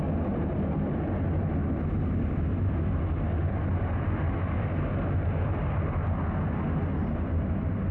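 Jet airliner's engines running loud and steady, a deep, even rumble.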